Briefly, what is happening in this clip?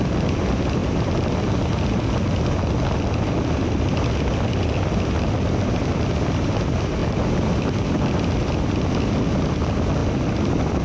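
Steady road and wind noise of a car cruising at highway speed: an even, deep rush with no breaks, with wind on the microphone.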